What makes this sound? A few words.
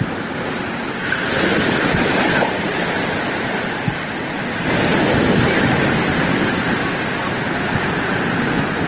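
ocean waves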